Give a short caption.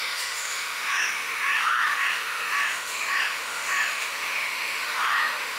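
Forest bird ambience: several birds calling in short repeated notes over a steady background hiss.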